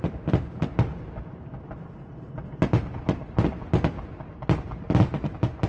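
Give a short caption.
Fireworks.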